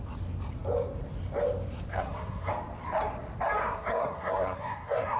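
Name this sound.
dog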